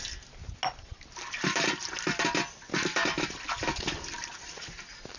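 Water poured from a cup, splashing over a metal blade and into a wide metal tray, then a quick run of short scraping strokes in the tray.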